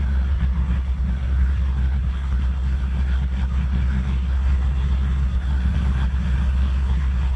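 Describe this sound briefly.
Hovercraft engine and fan running steadily under way, a loud, unchanging low drone with an even rush of air above it.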